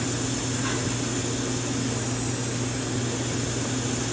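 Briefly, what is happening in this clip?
Butane gas soldering iron hissing steadily while its tip is still heating up, with a steady low hum underneath.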